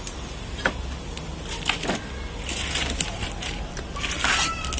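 Firewood sticks shifted into a wood fire under a cooking pot, with scattered crackles and knocks.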